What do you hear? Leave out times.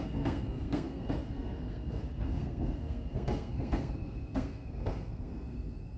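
A J train of R160 subway cars moving alongside the platform.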